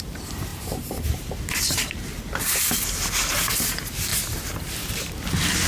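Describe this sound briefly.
Fountain pen nib scratching across paper in irregular strokes and loops, test-writing to see whether the freshly straightened, bent nib now lays down ink.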